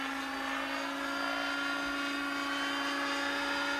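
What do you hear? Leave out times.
Engine of a radio-controlled Robbe Ecureuil model helicopter running steadily in flight, a buzzing tone whose pitch wavers slightly as it flies.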